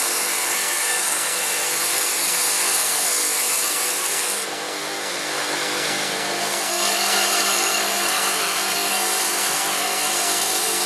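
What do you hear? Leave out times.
Belt grinder running with a steel knife blade, held at a fixed angle in a grinding jig, pressed against the abrasive belt: a steady grinding hiss over the machine's motor hum.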